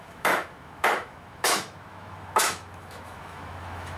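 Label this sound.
hammer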